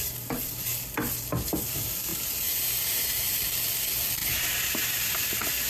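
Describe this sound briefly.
Food stir-frying in a frying pan: carrots, pork belly and vegetables sizzling in oil, with a wooden spatula stirring and knocking against the pan.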